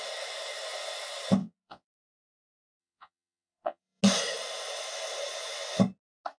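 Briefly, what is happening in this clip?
VIAVI CleanBlastPRO fiber-optic cleaner firing two hissing cleaning blasts through its handset tip into SC bulkhead connector ports.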